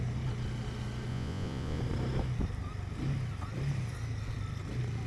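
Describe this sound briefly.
Motorbike engine running at a steady pace while riding, a continuous low hum with road and wind noise.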